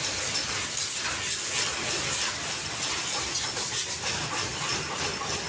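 Continuous loud clattering din of workshop machinery, a dense mix of rattles and knocks with no clear beat.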